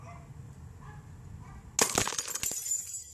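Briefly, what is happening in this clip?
Glass light bulb shattering when struck by a BB from a Daisy Powerline 35 air gun.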